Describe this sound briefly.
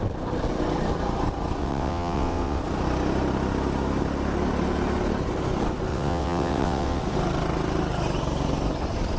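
Small go-kart engine running hard throughout, its pitch rising and falling as the kart accelerates out of corners and slows into them.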